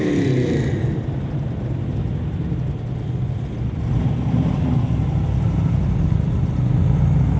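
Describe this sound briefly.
Parade vehicles driving past one after another.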